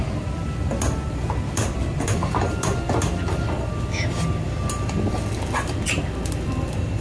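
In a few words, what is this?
spatula and pan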